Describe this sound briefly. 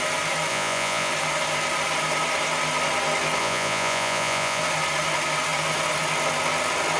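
Vertical turret mill's face mill cutting across the face of a cast iron BMC A-series cylinder head: a steady machining noise with several fixed tones from the spindle and cutter.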